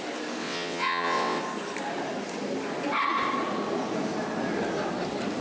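A small dog, most likely one of the Papillons in the ring, giving three short high-pitched yips spaced about two seconds apart, over the murmur of a crowd in a large hall.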